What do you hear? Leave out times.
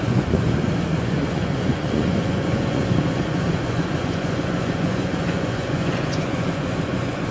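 WDM-3A diesel locomotive's 16-cylinder ALCO engine running at low power as the locomotive creeps toward a wagon to couple.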